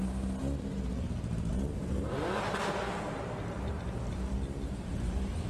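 Car engines running in a large indoor hall, with one car revving up and back down as it passes close by about two and a half seconds in.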